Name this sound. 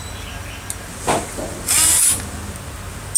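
masking tape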